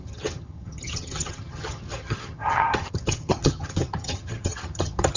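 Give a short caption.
A hand kneading flour and warm water into dough in a plastic mixing bowl.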